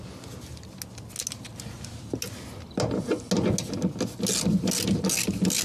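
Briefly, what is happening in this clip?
Hand ratchet with a 10 mm socket clicking in repeated runs of quick, even clicks as screws are undone, with pauses of handling noise between runs.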